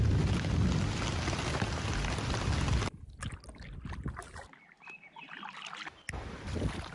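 Wind and water noise on an open lake, a loud rumble strongest at the low end. It cuts off abruptly about two and a half seconds in. After a much quieter stretch it returns just as abruptly about six seconds in.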